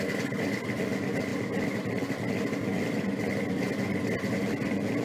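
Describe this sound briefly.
A loud car engine running steadily, with no clear revs.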